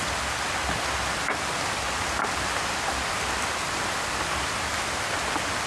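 Two short sharp snaps, about a second apart, as green bananas are cut and broken off the bunch with a knife, over a steady hiss of outdoor background noise.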